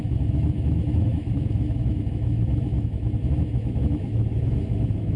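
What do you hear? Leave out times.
A car engine running at low speed, heard close up from its own hood.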